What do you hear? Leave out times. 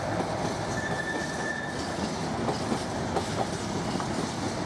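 Freight train wagons rolling past, a continuous dense clatter of wheels over rail joints.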